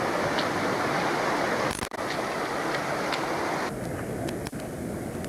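Steady rushing outdoor noise of wind buffeting the microphone over shallow water being disturbed. It breaks off for a moment about one and a half seconds in and changes tone near three and a half seconds in, with a few faint clicks after that.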